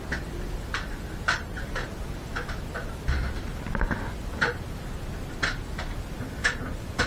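Irregular light clicks and knocks inside a historic railway carriage over a faint low rumble, roughly one or two a second, with one sharper, louder clack about halfway through.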